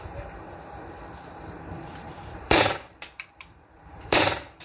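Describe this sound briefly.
Umarex Glock 17 CO2 gas-blowback airsoft pistol: a few clicks as it is handled.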